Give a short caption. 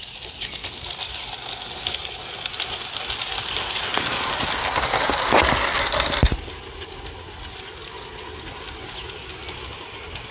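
LGB G-scale model steam locomotive running on garden track with a flat car: the rolling of its wheels and the hum of its electric motor swell several times as it comes closer, each time breaking off suddenly, with a few sharp clicks.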